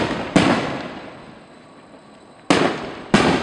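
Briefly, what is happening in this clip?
Aerial firework shells bursting overhead: about a dozen sharp bangs, some in quick pairs and clusters, each trailing off in a rolling echo.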